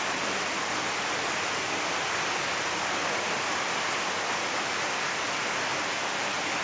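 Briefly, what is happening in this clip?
Steady rushing of churning water in koi holding tanks, the surface stirred by bubbling aeration.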